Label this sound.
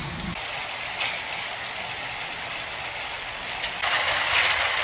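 toy car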